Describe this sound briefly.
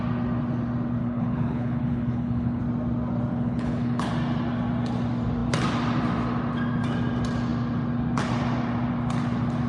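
Badminton rackets striking a shuttlecock during rallies.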